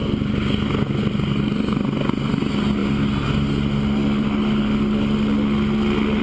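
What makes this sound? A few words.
helicopter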